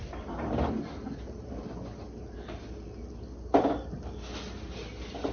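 Kitchen handling sounds: a brief swelling rustle about half a second in, then a sharp knock about three and a half seconds in and a lighter one near the end, like a cupboard door or an item set down on the counter.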